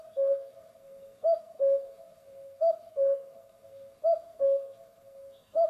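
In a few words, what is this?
cuckoo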